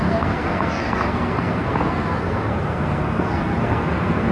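Low, steady outdoor background with a few short, high, falling chirps from a small bird, about four of them spread through the quiet.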